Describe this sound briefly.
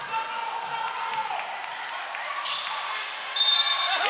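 Basketball game in a gym: the ball bouncing on the hardwood court, sneakers squeaking, and voices of players and spectators calling out, with the echo of a large hall.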